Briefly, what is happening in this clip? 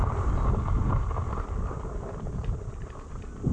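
Wind buffeting the microphone of a rider moving over a gravel forest track, a dense, rough low rumble with scattered small knocks.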